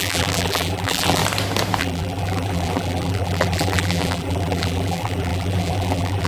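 Plastic bag of chicken nuggets crinkling as it is handled: a dense run of crinkles in the first two seconds, then a few scattered crackles, over a steady low hum.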